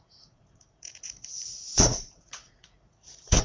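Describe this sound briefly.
A bottle cap being prised off a lager bottle with a cigarette lighter used as a lever: small scraping clicks.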